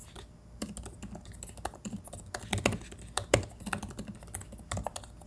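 Typing on the Google Pixelbook Go's Hush Keys laptop keyboard, keys built to make little sound: a quiet, irregular run of soft key clicks, with a short lull just before half a second in.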